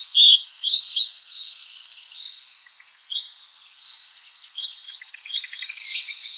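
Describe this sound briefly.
Songbirds chirping and trilling, faint, with a few louder sharp chirps in two clusters.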